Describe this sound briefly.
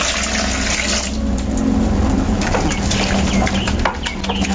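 Rice-washing water pouring from a plastic container into a plastic tub of crushed noni fruit.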